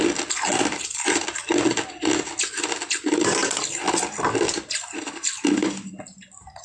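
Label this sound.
chewing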